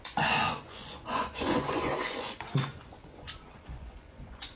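A person slurping noodles from a bowl: two long, noisy slurps in the first half, then quieter chewing with a single sharp click.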